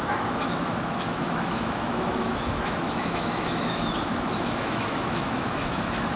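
Outdoor ambience: a steady low rumble of distant traffic, with faint, short high bird calls now and then.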